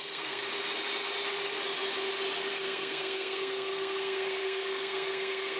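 Electric hydraulic pump of a radio-controlled Terex model excavator running with a steady whine over a hiss while the boom and bucket move.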